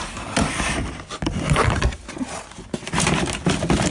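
Cardboard box and packaging being handled and pried open by hand: a few sharp knocks and scrapes, the loudest about two seconds in, then a dense crackly rustle near the end.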